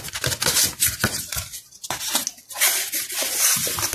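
Paper album inserts and glossy photo prints being handled and slid over one another: quick crisp rustles and crinkles, busiest in the first couple of seconds.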